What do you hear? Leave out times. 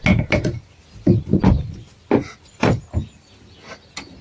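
Metal mini-lathe parts and hand tools such as pliers being handled on a workbench during dismantling: an irregular series of knocks and clinks.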